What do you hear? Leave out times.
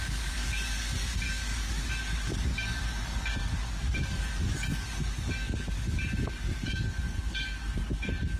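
Steam locomotive 4960, a 2-8-2 Mikado, moving slowly with its bell ringing steadily over a low rumble.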